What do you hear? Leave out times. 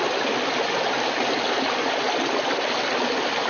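Shallow stream running over rocks: a steady rush and trickle of water.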